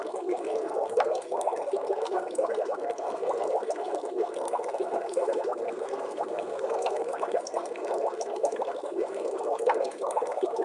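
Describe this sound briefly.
Steady aquarium bubbling: a dense, unbroken stream of small bubbles and gurgling water.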